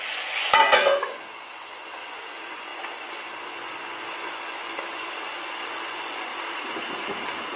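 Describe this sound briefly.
Chicken pieces sizzling as they fry in a non-stick pan.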